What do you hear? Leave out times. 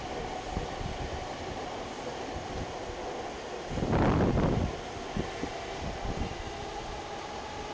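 Electric trains running on the tracks in and out of Tokyo Station, heard from above: a steady rumble with a faint steady whine. Several louder swells of wind buffet the microphone.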